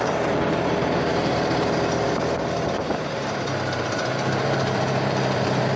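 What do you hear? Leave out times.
Side-by-side UTV engine running as the machine drives over rough ground.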